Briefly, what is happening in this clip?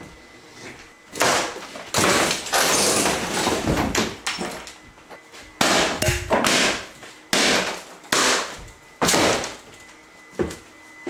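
Loud bangs, cracks and scraping as old kitchen cabinets and a laminate countertop are torn out by hand and broken apart.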